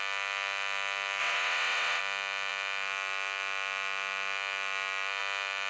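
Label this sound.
model aircraft engine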